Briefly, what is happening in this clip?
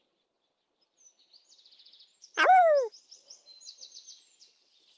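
Small birds chirping in rapid, high-pitched trills.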